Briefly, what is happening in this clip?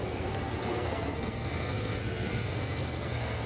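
Kawasaki ZZR400N motorcycle's inline-four engine running steadily at low revs as the bike creeps in slow traffic, under a steady rush of noise on the rider's microphone.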